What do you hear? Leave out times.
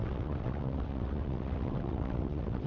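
Twin-turbocharged Nissan 350Z's V6 running hard.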